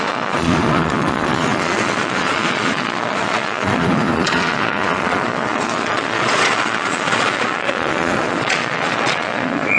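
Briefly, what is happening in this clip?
Ice hockey play in a rink: a steady scrape and rumble of skates on the ice.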